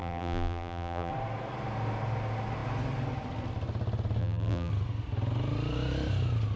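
Motor vehicle engine running with a steady low rumble, getting a little louder about three and a half seconds in.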